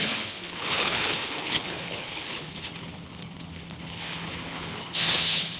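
Compressed-air blow gun hissing in several short bursts, loudest in the last two seconds, with plastic sheeting crinkling between them.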